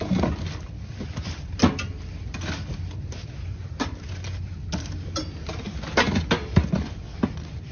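Steel fire poker raking glowing wood coals across the ash floor of a steel grill's firebox: irregular scrapes and sharp metallic clinks as the rod knocks the coals and the box.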